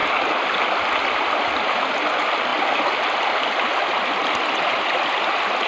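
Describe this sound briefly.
Shallow brook babbling over rocks and pebbles: a steady rush of running water.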